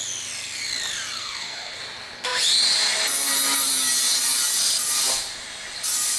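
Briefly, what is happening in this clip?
Angle grinder cutting into a stainless steel table, a steady high hiss.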